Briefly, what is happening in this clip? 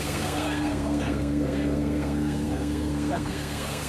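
Sports car engine running at low revs in slow street traffic.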